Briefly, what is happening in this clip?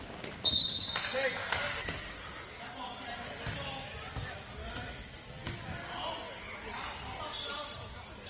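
Basketball game in a gymnasium.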